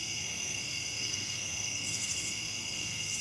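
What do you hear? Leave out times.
A night chorus of crickets trilling steadily and high, with short, higher-pitched calls of katydids ("cha chas") coming and going at irregular intervals.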